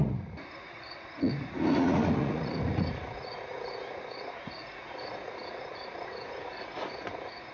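Cricket chirping steadily in a regular rhythm, about two to three short high chirps a second. A brief thump and a rustle of handling come between about one and a half and two and a half seconds in.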